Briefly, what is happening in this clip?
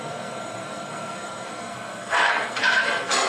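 Glassblowing furnace running with a steady roar and a faint steady whine.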